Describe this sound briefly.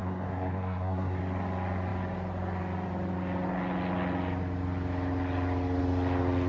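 Cessna 172 Skyhawk passing overhead.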